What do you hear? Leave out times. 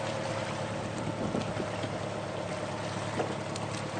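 Boat engine running steadily, with water sloshing against the hulls.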